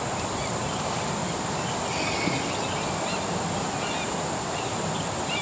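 Outdoor ambience: a steady high-pitched insect drone, with short bird chirps scattered through it every second or so.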